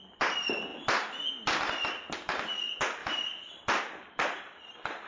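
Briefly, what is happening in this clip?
Fireworks and firecrackers going off.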